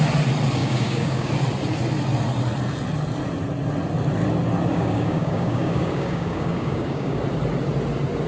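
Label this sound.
race car engines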